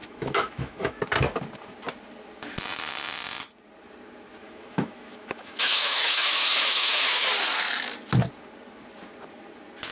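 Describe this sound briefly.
MIG welder laying tack welds on a steel exhaust pipe: several short crackling bursts of arc.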